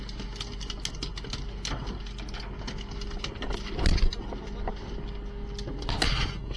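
A fishing boat's engine running steadily underneath, with scattered knocks and clatter of gear being handled on deck. A loud thump comes about three and a half seconds in and another near the end.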